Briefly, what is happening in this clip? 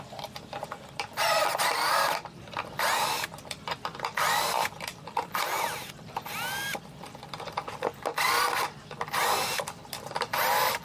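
A power tool working on metal in repeated short bursts of scraping, part of restoring an old amplifier.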